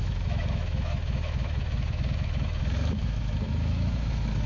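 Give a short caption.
Craftsman lawn tractor's engine running steadily under load as the mower crawls over logs and rough ground.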